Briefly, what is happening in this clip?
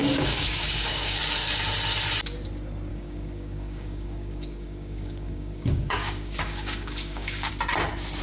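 Chef's knife slicing carrot into rounds on a bamboo cutting board.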